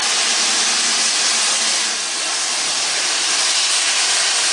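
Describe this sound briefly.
Saddle tank steam locomotive No. 49 standing with its safety valves blowing off.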